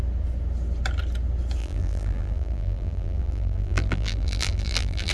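Light clicks and taps of a screwdriver and small metal laptop parts being handled, a few scattered at first and a quick run of them in the last two seconds, over a steady low hum.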